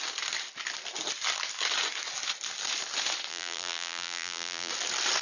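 Plastic shrink-wrap film being torn and pulled off a cardboard box, crinkling and crackling in quick irregular bursts throughout.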